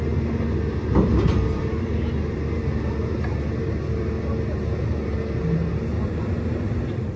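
Caterpillar long-reach excavator's diesel engine running steadily, with a metallic clank about one and a half seconds in and another near the end.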